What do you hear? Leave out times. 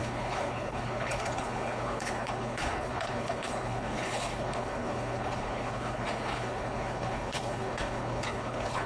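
Metal spoon scraping and tapping inside an electric lead melting pot as slag is skimmed off the molten lead: scattered light clicks and scrapes.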